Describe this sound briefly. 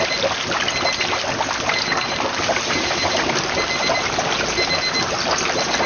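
Battered whole chickens deep-frying in hot oil: a steady, dense crackling sizzle.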